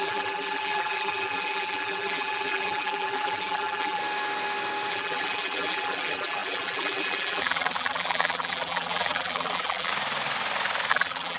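Loud steady roar inside a military rotorcraft's troop cabin, with a steady high whine of several tones over it. About seven and a half seconds in, it cuts to a duller, plainer rotorcraft roar without the whine.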